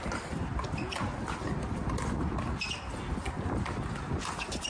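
Pickleball paddles striking a hard plastic ball in a doubles rally: a series of sharp pops at irregular intervals, roughly one every half second to second.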